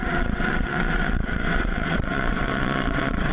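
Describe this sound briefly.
Yamaha FJ-09's 847 cc inline-three engine pulling hard around a track lap.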